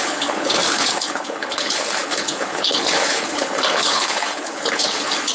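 Hands tossing salted raw potato slices and sliced onion in a stainless steel colander: a steady rustle with many small clicks and scrapes as the slices knock against each other and the metal.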